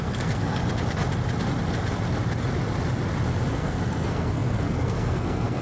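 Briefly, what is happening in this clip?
Residential air-conditioning condenser unit running with its compressor and fan, a steady, unbroken mechanical hum.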